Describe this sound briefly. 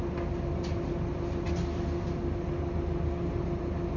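Inside a city bus: the engine hums steadily with a low rumble.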